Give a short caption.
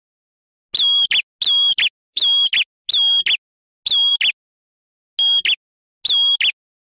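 Male prenjak kepala merah (a red-headed tailorbird) singing loudly on a lure recording.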